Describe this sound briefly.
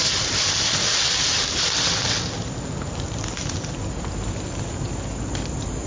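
Rustling of dry leaves and forest ambience.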